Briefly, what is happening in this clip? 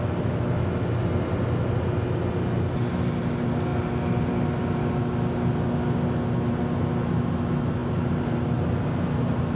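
Overhead bridge crane hoisting a space shuttle external tank.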